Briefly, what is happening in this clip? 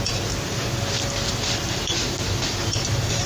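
Hot oil in a karai crackling and spitting as a chop is laid in with a metal spatula.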